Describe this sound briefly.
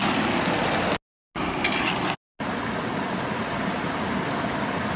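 Cubes of fat sizzling and crackling in a metal frying pan, turned with a slotted spatula.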